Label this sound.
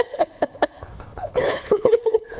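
laughter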